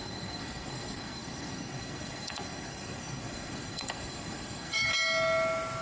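A single bell-like ding near the end, struck suddenly and ringing out with several overtones for about a second and a half. It is preceded by two quick double clicks, all over a steady hiss.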